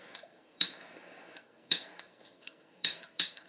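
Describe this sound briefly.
A series of about eight sharp clicks, each with a brief ring, coming irregularly over a steady hiss.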